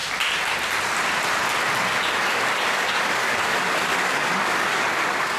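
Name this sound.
applause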